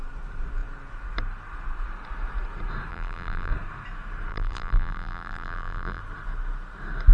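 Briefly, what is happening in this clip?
Wind rumbling on the microphone over the steady hum of an Inmotion V8 electric unicycle rolling along pavement.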